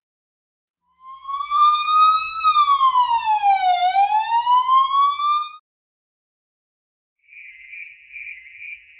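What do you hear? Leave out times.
A loud crash with a ringing tail.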